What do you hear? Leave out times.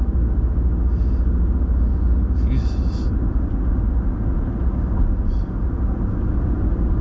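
Steady low rumble of a car's engine and tyres heard from inside the cabin while driving along a city street, with a few scattered short clicks.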